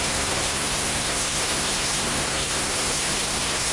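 Angle grinder with a flap sanding disc grinding paint off steel horseshoes: a steady, even hiss.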